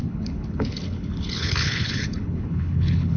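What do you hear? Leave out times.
Small clicks and taps of a diecast model car being handled and turned in the fingers, over a steady low hum.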